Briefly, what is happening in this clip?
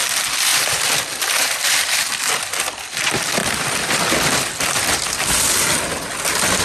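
Steady rustling and crinkling, with irregular louder crackles.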